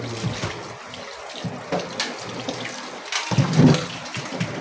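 Kitchen tap running into a sink while raw chicken pieces are rinsed by hand under the stream, with a louder knock just before the end.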